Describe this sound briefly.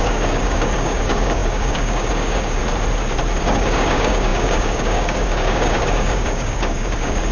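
Rain falling on the roof and windshield of a 1974 Valiant, heard from inside the closed cabin: a steady patter of many drops.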